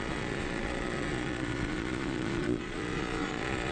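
Single-cylinder engine of a Honda CG 160 motorcycle under way through a loud, open-sounding modified muffler that sounds like little more than a bare pipe. The engine note steps up briefly about three seconds in, then slowly sinks.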